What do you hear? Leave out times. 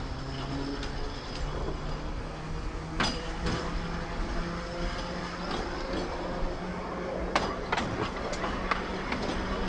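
Narrow-gauge electric tram running on its rails and gathering speed: a steady low motor hum with a whine that rises in pitch, and the wheels give scattered sharp clicks and knocks over the rail joints.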